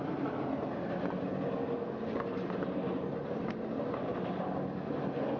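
Drum-type snack flavoring machine running: a steady motor and drive hum, with the stainless-steel drum turning and the snack sticks tumbling inside it, clattering against the drum wall in scattered light clicks.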